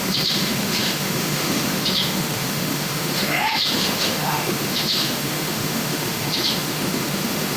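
A tailless black-and-white Manx cat gives a short, rising meow about three seconds in, calling at birds outside. Small birds chirp in several short, high bursts throughout, all of it faint.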